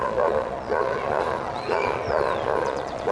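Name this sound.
dog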